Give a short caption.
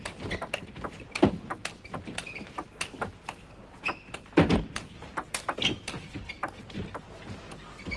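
Long table tennis rally.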